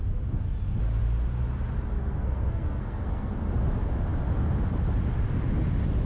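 Car driving along a road: steady road and tyre noise mixed with wind rushing over the microphone, with a brief extra hiss about a second in.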